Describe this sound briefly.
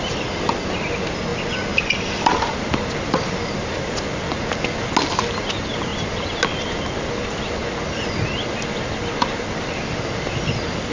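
Tennis balls bouncing on a hard court and being hit by a racket.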